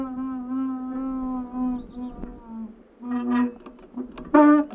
Sound of the mounting base of a telescope set up on the viewing platform of the "Otto Leege Pfad". The pivot bearings lacking lubricant. Recorded with an Olympus LS 12 Recorder